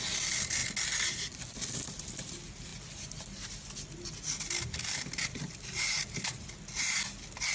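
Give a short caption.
Knife blade scraping and shaving dry, crumbly soap in many short, irregular strokes, with the crunch of the soap crumbling and flaking off.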